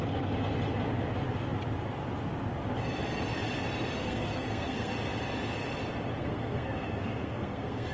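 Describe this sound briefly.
EMD SW1200 switcher locomotive's twelve-cylinder two-stroke diesel running with a steady low rumble as it moves slowly around a curve.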